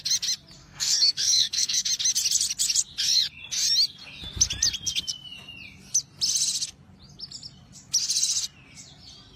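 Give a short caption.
Caged sunbird singing excitedly in repeated bursts: rapid, high-pitched chattering trills, mixed with a few short descending whistles.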